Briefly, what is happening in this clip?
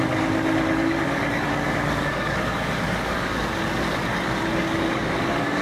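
Diesel engines of truck tractor units, a DAF XF and Volvo FHs, running as the trucks pull away slowly one after another, their engine notes rising several times as they move off.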